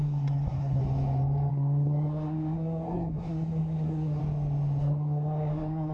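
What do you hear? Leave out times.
Seventh-generation Honda Civic's engine driven hard on a circuit, heard inside the stripped cabin.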